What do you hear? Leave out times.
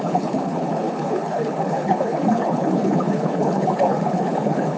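Underwater ambience as picked up by the camera.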